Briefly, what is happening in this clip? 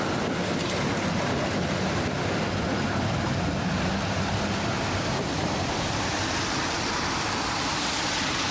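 Street traffic on a wet road: a steady hiss of tyres on wet tarmac.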